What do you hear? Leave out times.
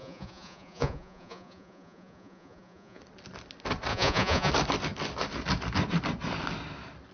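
Knife sawing through the crunchy crust of a baked rosemary focaccia.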